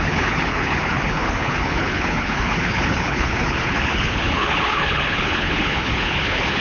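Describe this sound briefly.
Steady, loud traffic noise of heavy trucks and cars passing close by on a busy city road.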